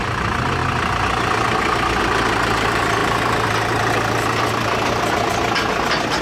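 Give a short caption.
Vintage tractor engines running as the tractors drive past one after another, their low engine note changing as each one goes by.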